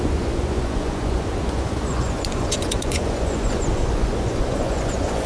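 Outdoor ambience: a steady low rumble, with a quick run of five or six sharp clicks about two seconds in and a few faint, short high chirps.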